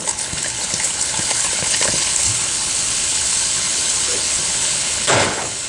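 Guinness stout pouring from a bottle into a pot of hot stew, fizzing and crackling as it foams on the surface, with many small ticks at first and then a steady hiss. A single knock near the end as the bottle is set down on the stovetop.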